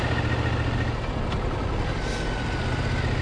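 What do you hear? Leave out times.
Triumph Scrambler 900's parallel-twin engine running while the motorcycle is ridden down a road.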